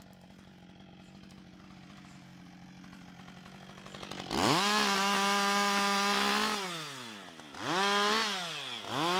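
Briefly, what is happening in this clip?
Husqvarna 560 XP two-stroke chainsaw limbing a felled tree.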